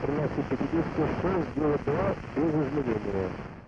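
A man speaking over a radio link, under a steady hiss of static that starts and cuts off abruptly with the transmission.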